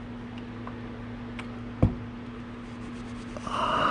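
Hand noise at a workbench: one sharp knock about halfway through, then about a second of cloth rustling near the end as a rag is worked against a small oil bottle, over a steady low hum.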